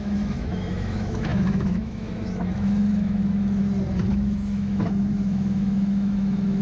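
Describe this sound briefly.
Valmet 840 forwarder's diesel engine running steadily under the load of its hydraulic crane as it unloads logs, heard from inside the cab. The engine note dips and recovers as the crane moves, with a few knocks of logs landing.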